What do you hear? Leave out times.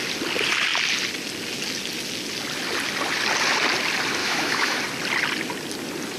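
Water splashing around a small rowboat as it is rowed.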